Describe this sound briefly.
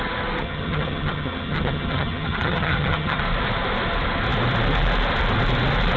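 Wind rushing over the onboard camera of an E-flite Timber RC floatplane in flight.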